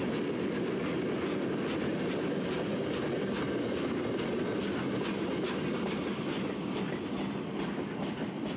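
Freight cars of a Canadian National mixed freight train rolling past close by: a steady loud rumble of steel wheels on rail, with repeated clacks several times a second as the wheels cross rail joints.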